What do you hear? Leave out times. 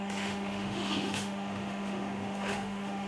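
Vertical hydraulic baler's electric motor and pump humming steadily under load while the ram presses cardboard cartons into a bale, with a few scattered clicks and knocks.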